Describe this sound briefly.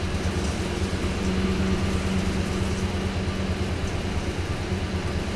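Isuzu Cubic KC-LV280L city bus's V8 diesel engine pulling steadily under way without stopping, heard from inside the bus with road noise.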